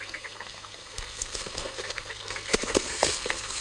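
Scattered short clicks and brief squeaks over a steady low hum, growing busier after about a second.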